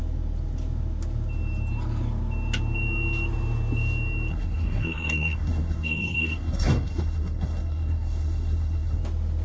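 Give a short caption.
Electric tram heard from inside, slowing to a halt.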